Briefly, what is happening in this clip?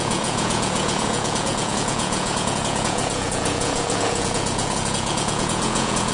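Snapper single-stage snowblower's small gasoline engine running steadily with a fast, even chatter.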